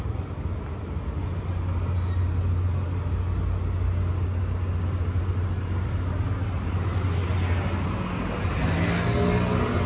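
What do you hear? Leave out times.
Street traffic ambience: vehicles passing by under a steady low hum.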